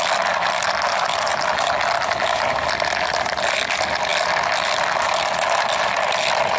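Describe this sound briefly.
Plastic toy dirt bike rolling steadily along a concrete wall top.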